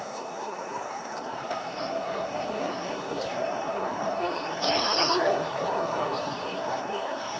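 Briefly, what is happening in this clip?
Steady outdoor background hiss with a few faint, scattered bird calls and small clicks.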